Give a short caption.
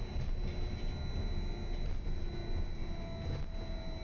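Škoda 30Tr trolleybus under way, heard from inside the passenger cabin: heavy road and tyre rumble, a steady high whine, and electric traction drive tones that shift slowly in pitch as the speed changes. It is running off-wire on its traction battery (partial traction).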